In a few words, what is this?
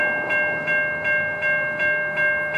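crossing bell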